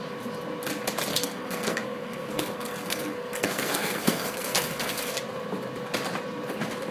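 Rustling and scattered light clicks and knocks of someone rummaging through things, coming in short spells with quieter gaps between them.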